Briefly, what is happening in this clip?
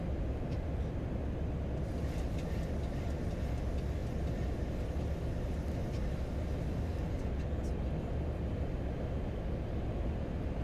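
Steady cockpit noise inside a Boeing 737-800 flight deck on final approach with flaps at 40: an even rush of airflow and engine noise, heaviest in the low end.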